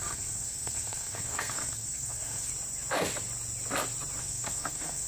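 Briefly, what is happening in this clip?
Steady, high-pitched insect drone.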